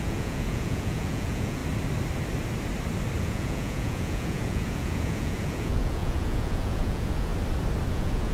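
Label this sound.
pink noise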